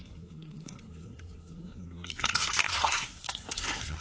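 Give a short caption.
A hand swishing two pottery sherds in shallow river water to rinse off mud.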